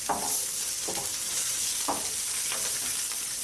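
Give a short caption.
Grated pumpkin, carrot and onion frying in oil in a pan with a steady sizzle.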